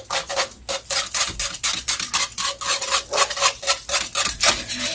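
Wire whisk beating quickly through broth in a cast iron Dutch oven, its wires scraping and swishing against the pot in rapid rhythmic strokes, several a second, working lumps of cream of chicken soup smooth.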